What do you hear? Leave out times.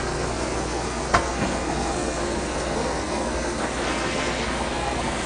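Steady low hum of an idling engine, such as a parked bus or truck, with a few short sharp knocks.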